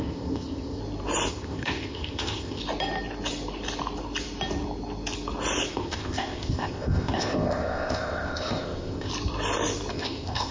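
A person eating noodles with chopsticks: wet chewing and slurping, heard as many short irregular mouth smacks.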